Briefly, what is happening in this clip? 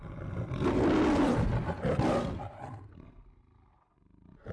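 The MGM logo lion roaring.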